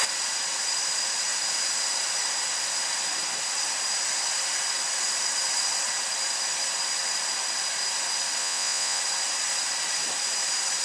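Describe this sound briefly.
Jet engines of carrier aircraft running.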